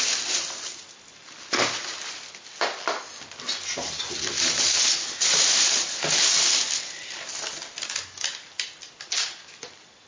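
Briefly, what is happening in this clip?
Hands rummaging through foam packing peanuts in a cardboard shipping box, with the box flaps being pushed about: irregular rustling that swells and fades in spells.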